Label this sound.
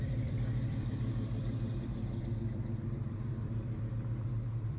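truck engine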